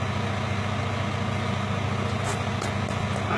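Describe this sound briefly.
Steady low background hum.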